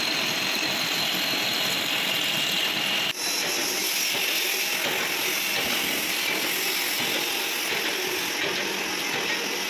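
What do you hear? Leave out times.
Metal lathe running with a metal shaft spinning between centres, a steady mechanical hum with hiss.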